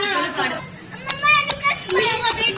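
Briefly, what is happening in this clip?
A child's high voice, calling or speaking in long drawn-out sounds.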